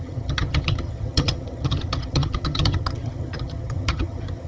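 Typing on a computer keyboard: quick runs of key clicks, densest in the first three seconds and thinning to a few separate key presses toward the end.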